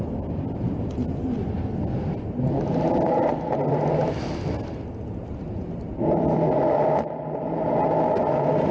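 A congregation sitting down in wooden church pews: shuffling, rustling and scraping.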